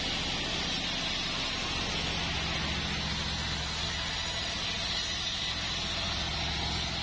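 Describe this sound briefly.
Band sawmill running with a steady drone as its blade saws through a joar wood log.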